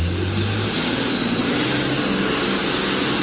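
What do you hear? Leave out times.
Mitsubishi Fuso dump truck's diesel engine labouring under load as the loaded truck climbs a slippery mud slope, puffing dark exhaust smoke.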